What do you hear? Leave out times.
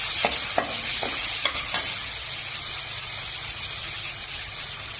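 Chopped onions, ginger and garlic sizzling in hot oil in a metal kadai, with a steady hiss.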